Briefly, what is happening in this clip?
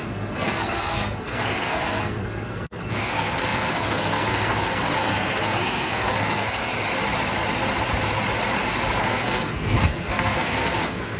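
Electric motors and gearboxes of an RC Toyota Land Cruiser pickup and an RC Hummer H2 whirring steadily under load as the two pull against each other in a tug of war. The whirr dips briefly a few times.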